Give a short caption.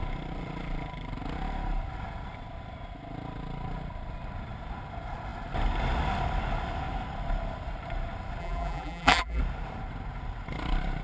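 Dirt bike engine running, its speed rising and falling as the bike rides over a rough dirt trail, heard on board from a helmet camera along with the clatter of the bike over the bumps.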